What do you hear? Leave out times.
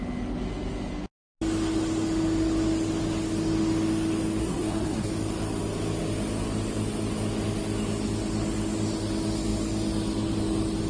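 Compressed-air spray gun hissing as it sprays paint, over the steady hum of an air compressor running.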